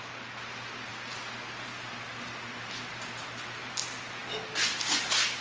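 Steady low hum of shop background, then, about four and a half seconds in, a short cluster of knocks and scrapes as an alloy wheel and tire are pulled off the hub studs.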